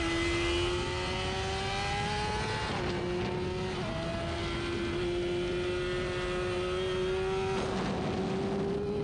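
Car engine running hard at track pace, its pitch climbing slowly, with short breaks about three and four seconds in and a change near the eighth second.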